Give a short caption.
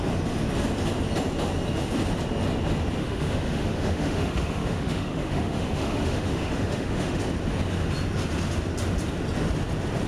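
New York subway train running across the steel Manhattan Bridge, heard from aboard: a steady, even rumble of wheels on the rails that does not let up.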